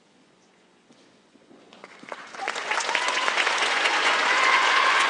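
Audience applauding, starting about two seconds in and quickly building to steady clapping.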